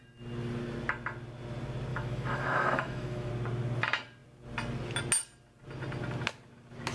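A few light metallic taps and clinks as a steel center punch and hammer are handled over a steel disc on a steel welding table, the sharpest a ringing clink about four and a half seconds in. A steady low hum runs underneath, broken by a couple of brief gaps of silence.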